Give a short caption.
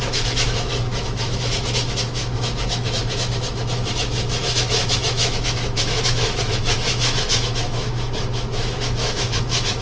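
Bristle brush scrubbing oil paint into a stretched canvas in quick back-and-forth strokes.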